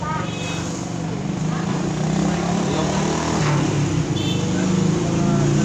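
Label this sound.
vehicle engine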